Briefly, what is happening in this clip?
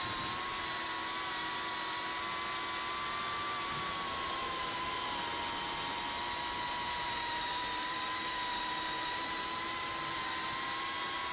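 Electric motors and propellers of an FPV quadcopter heard from its onboard camera: a steady, loud whine over a rushing hiss.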